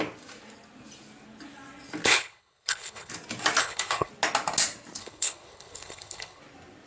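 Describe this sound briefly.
Metal springform cake tin being opened by hand.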